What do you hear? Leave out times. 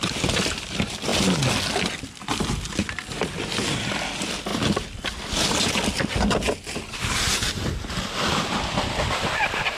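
Plastic bags, wrappers and cardboard rustling and crinkling as trash is rummaged through by hand inside a dumpster, with irregular knocks and crackles as items are shifted.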